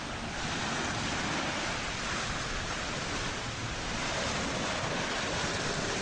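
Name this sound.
ocean waves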